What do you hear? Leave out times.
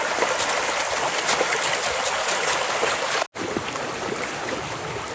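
Creek water running steadily under a footbridge, with a faint constant rush.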